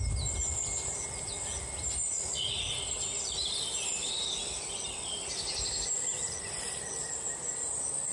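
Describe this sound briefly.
Countryside ambience: insects droning steadily at a high pitch, with birds chirping over them.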